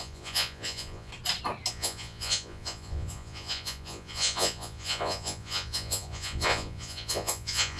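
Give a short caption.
Wrench working a bolt on a Lister D stationary engine: irregular metal clicks and taps.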